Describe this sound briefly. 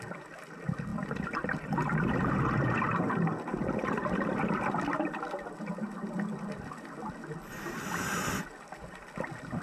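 Scuba diver's regulator breathing, heard underwater.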